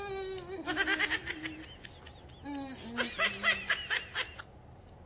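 A woman's voice with her mouth closed while eating: a held, sliding hum, then two bouts of quick, pulsed giggling, the second longer.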